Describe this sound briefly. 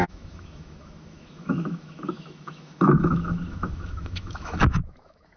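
A kayak being paddled: paddle blades dipping and splashing in the water in uneven swells.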